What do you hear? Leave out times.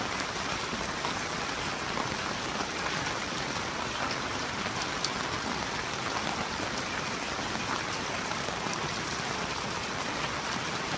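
Steady rain falling on pavement and grass, an even hiss of drops.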